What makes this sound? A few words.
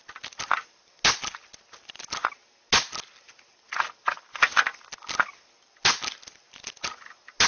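rifle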